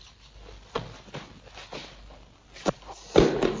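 Footsteps and shuffling of people moving about during a hand-to-hand drill, with a few short knocks and one heavier thud near the end.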